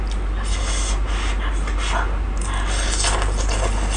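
A person slurping and eating instant noodles from a pot with a fork: a few soft slurps and rubbing sounds, with a short click about three seconds in.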